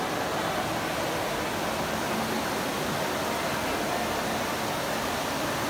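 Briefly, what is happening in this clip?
Fountain water falling and splashing, a steady, even rush.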